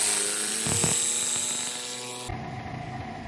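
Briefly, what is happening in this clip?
Cordless impact driver running in two bursts as it drives fasteners into wood.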